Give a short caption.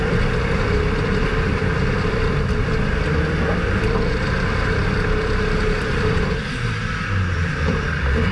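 Banger racing car's engine running hard and changing revs, heard from inside the stripped-out cabin, with loose bodywork rattling.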